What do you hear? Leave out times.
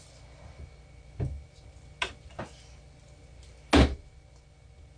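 Taps and knocks from cutting a loaf of cold-process soap into bars on a wooden soap cutter.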